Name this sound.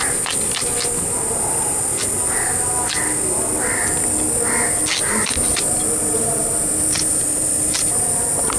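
insects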